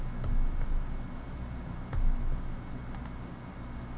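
A few scattered, sharp clicks of a computer mouse and keyboard as a web page is navigated, one near the start, two around two seconds in and a quick pair near the end, with a couple of soft low thumps on the desk in between.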